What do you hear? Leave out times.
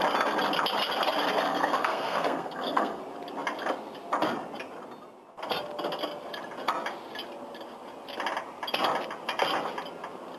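Rattling and scraping of a steel snowplough frame wheeled on small casters over concrete. Later, a series of sharp metal clanks and knocks as its mount is fitted into the vehicle's front hitch receiver.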